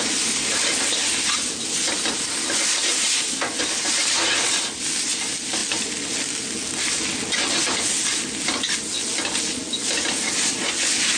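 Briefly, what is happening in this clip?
Chow mein noodles sizzling in a hot seasoned wok as they are stir-fried, with a metal utensil scraping and clinking against the wok.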